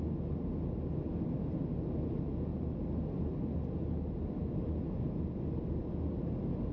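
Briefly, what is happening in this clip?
Steady cabin noise inside a Boeing 737-800 in cruise: a dense, even rush with a constant low hum underneath.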